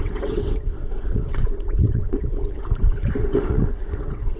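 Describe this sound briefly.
Water lapping and sloshing right at the microphone, with irregular small splashes and dull knocks, as the camera moves along at the surface of a still river pool.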